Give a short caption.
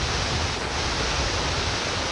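Wind buffeting a camcorder microphone.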